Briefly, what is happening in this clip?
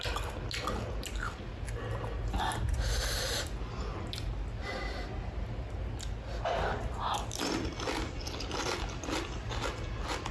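Close-up eating of pani puri: crisp, hollow puri shells crunching and wet chewing, as a stream of small crackles and clicks.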